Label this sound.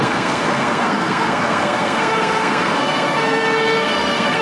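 siren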